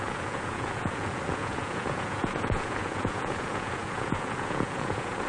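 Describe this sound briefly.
Steady hiss with scattered crackles and pops from an old optical film soundtrack.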